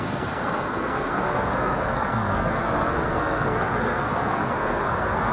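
A waterfall's steady rush of falling water.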